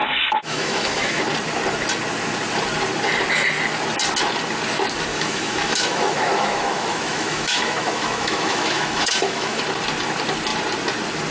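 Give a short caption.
Popcorn popping in an electric popcorn popper with a clear dome.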